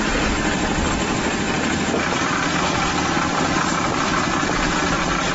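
A small engine idling steadily, its firing pulses even, with a single sharp knock about one and a half seconds in.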